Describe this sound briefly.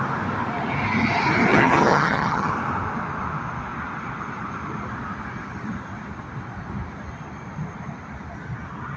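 Road traffic: about four cars passing one after another, each swelling and fading, with a low engine hum under the passes.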